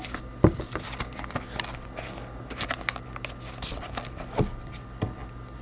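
Sleeved trading cards being handled by gloved hands: faint scattered clicks and short rustles of card and plastic sleeve as cards are shifted and set down, with a sharper tap about half a second in.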